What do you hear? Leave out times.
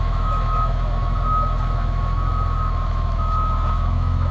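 Wheel loader's diesel engine running steadily, with a high-pitched backup alarm beeping over it.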